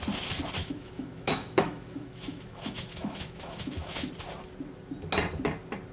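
Pastry brush spreading olive oil over halved eggplants on a foil-lined baking tray: irregular soft taps and clicks, with a few louder clicks.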